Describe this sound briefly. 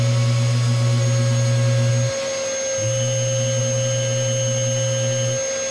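Mirka Deros brushless electric random orbital sander running at low speed with a 180-grit disc, sanding body filler on a car's rear wing: a steady thin whine.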